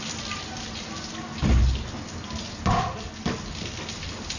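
Steady rain falling on a concrete court. Three heavy thumps break through it about one and a half, two and a half and three and a half seconds in; the second is the sharpest and loudest.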